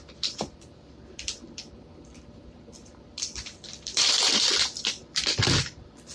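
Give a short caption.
Plastic deli-meat packaging being handled and peeled open by hand.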